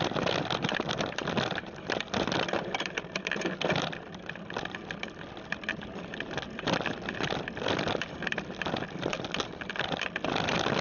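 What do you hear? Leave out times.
Specialized Stumpjumper mountain bike ridden over dirt singletrack, heard from a frame-mounted camera: tyre noise on the dirt with a constant rattling and clicking of the bike.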